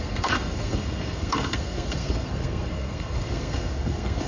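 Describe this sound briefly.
A few sharp plastic clicks and knocks from removing a flat-panel TV's built-in speaker and its wiring.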